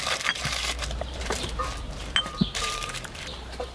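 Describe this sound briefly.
Hands working over a pizza in an aluminium pan: rustling and light clicks as grated cheese and salt are scattered over the toppings.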